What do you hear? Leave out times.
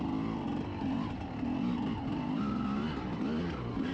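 Two-stroke enduro motorcycle ridden off-road, its engine revving up and falling back again and again as the throttle opens and closes.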